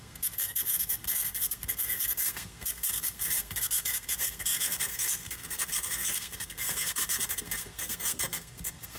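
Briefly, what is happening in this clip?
Handwriting on paper, heard close up as faint scratching strokes that stop briefly now and then between words, over a low steady hum.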